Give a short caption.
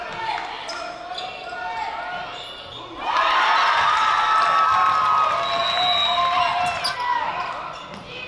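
Live gym sound of a basketball game: a ball dribbling on the hardwood court amid shouting voices from players and crowd.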